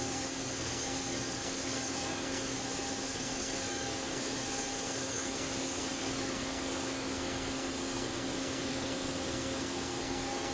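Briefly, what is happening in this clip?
Powered-up Daewoo Puma 2000SY CNC turning center humming steadily, with a few steady whining tones over the noise as its turret is jogged with the handwheel.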